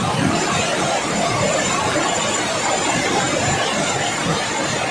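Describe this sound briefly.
Steady rushing noise of a river.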